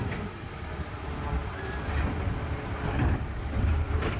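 Automated side-loader garbage truck's diesel engine running as it pulls up to the curb, with a few short clanks about two, three and four seconds in.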